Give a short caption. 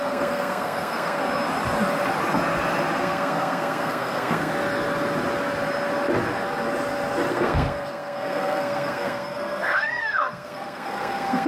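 Canister vacuum cleaner running steadily, its motor giving a constant hum with a steady whine.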